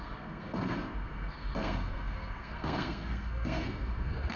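Padel ball being hit back and forth in a rally: five sharp knocks about a second apart.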